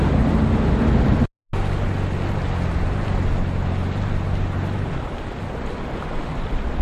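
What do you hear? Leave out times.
Powerboat engines running at speed: a steady drone under loud wind and water noise.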